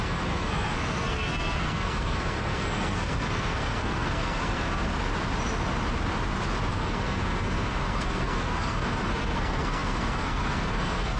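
Steady road-vehicle noise: an even low rumble with a hiss above it, unchanging throughout.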